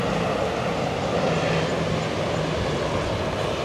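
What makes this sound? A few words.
engine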